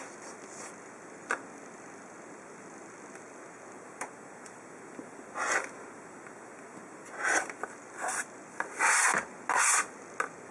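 Rotary cutter blade slicing through fabric along the edge of a ruler on a cutting mat, trimming patchwork triangle units square. The strokes are short and rasping: one about five and a half seconds in, then several close together near the end, the longest and loudest about eight and a half seconds in.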